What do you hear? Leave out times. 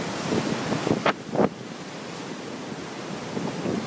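Rain-swollen river rushing in white water over rocks, a loud steady rush of water.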